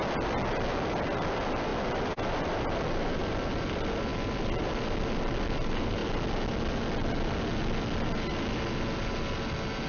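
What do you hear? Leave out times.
Loud wind rush over the microphone of a camera riding on a model airplane.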